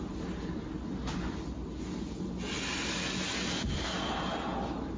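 A person breathing heavily while exercising: a long breath right at the start and another from about two seconds in. A short soft thump comes about three and a half seconds in.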